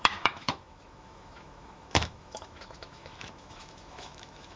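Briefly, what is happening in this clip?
A wooden spoon clinks and scrapes against a ceramic bowl as thick Greek yogurt with bacon bits and chopped green onion is stirred.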